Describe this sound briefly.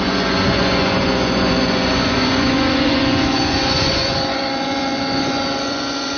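Radio-controlled scale helicopter in flight: a steady whine of motor and rotor made of several tones whose pitch slides down and back up as it flies about.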